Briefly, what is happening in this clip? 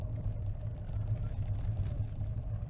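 Loud steady rumble with dense rattling from a bicycle-mounted camera riding over cobblestones, the bike and mount shaking on the pavé.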